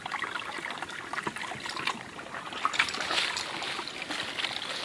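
Shallow woodland brook trickling over rocks, with scattered small splashes and clicks from a dog wading in the water.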